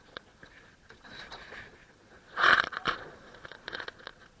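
Plastic sit-on-top kayak hulls scraping and knocking against barnacle-covered rock as they are handled at the shoreline. Scattered sharp clicks and scrapes, with one louder scraping rush about halfway through.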